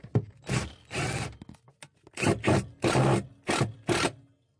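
A screw being driven into the camper's wooden frame to fasten a wiring-harness clamp, heard as about five short, loud bursts of rasping noise.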